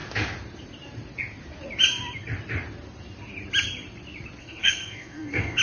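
A bird chirping faintly, four short calls spaced about a second apart.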